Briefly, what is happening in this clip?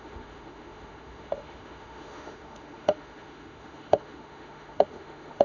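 A large chef's knife chopping sausage on a thick wooden cutting board.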